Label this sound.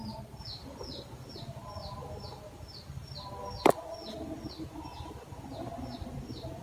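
bird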